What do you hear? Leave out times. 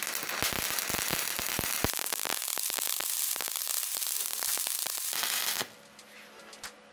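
Stick (arc) welding with a 4 mm electrode on a MIG-200MDP multi-process welder set to about half output.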